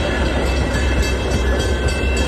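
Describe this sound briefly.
Metra diesel-hauled commuter train pulling into the station: a steady low locomotive rumble and bilevel cars rolling along the platform as it slows.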